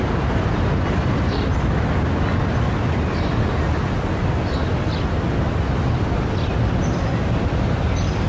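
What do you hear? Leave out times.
Town-square ambience: a steady low rumble of traffic, with birds chirping in many short, high chirps over it.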